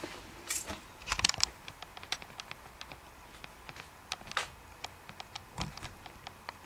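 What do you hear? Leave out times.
Scattered sharp clicks and taps of a computer mouse and keyboard, irregular.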